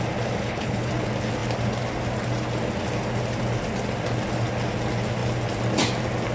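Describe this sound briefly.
Pots simmering on a cooktop: a steady low bubbling hiss over a constant low hum.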